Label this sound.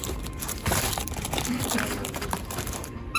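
plastic wrap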